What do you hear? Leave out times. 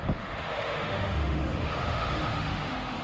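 Diesel engine of a cesspool pump tanker truck running with a steady low rumble.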